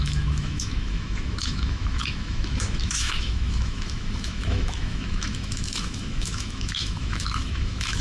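Close-miked chewing with wet, sticky mouth sounds and smacks: a person eating rice with fish curry, giving irregular sharp clicks several times a second.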